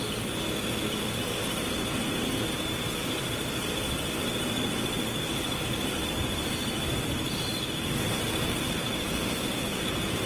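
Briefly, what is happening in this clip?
Workshop machinery running steadily: an even mechanical hum with a continuous high-pitched whine over it.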